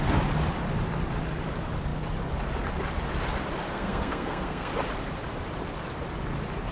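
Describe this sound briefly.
Wind buffeting the microphone over a steady outdoor rush of noise. A faint low hum comes and goes.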